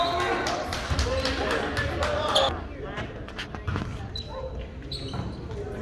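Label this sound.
volleyball game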